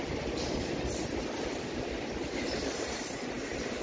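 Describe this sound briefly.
Double-stack container well cars of a freight train rolling past: a steady rumble of steel wheels on rail with some clickety-clack.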